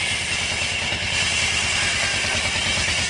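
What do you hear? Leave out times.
Old diesel engine running steadily, belt-driving a band sawmill, with a steady high whine from the saw drive.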